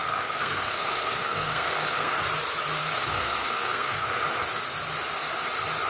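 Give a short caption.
Airless paint sprayer spraying primer through a pole-mounted gun.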